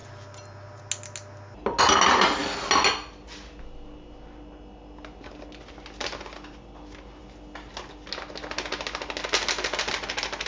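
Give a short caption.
A metal spoon and garlic press clicking and clinking against a glass mixing bowl while chicken wings are mixed with marinade.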